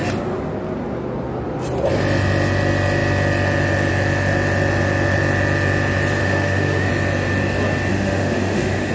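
Rico Italy RI-S6 electric pressure washer's motor and pump kicking in about one and a half seconds in, then running steadily with a low hum and a high whine.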